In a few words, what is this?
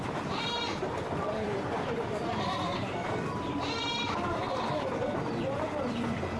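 bleating animal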